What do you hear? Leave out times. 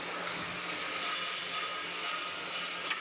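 Flywheel-driven mechanical power press running, its big flywheel spinning with a steady rattling whir and hum.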